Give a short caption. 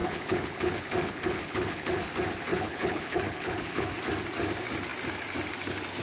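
Double production line for aerosol can bottoms running at speed, 400 ends a minute on each line: continuous machinery clatter over a steady hum.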